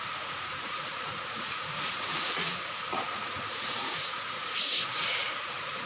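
Plastic bags rustling and crinkling as they are handled, in short bursts about two, three and a half and four and a half seconds in, the last the loudest, over a steady hiss.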